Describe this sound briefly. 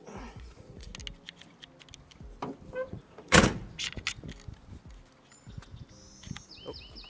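Opening the hood of a Datsun 280ZX: the release under the dash is pulled and the hood unlatched and raised, with scattered clicks and knocks.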